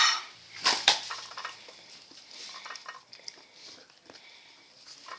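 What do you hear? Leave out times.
Basenjis eating steak off plates on a tile floor: licking, chewing and the plates clinking and scraping against the tile in short irregular clicks.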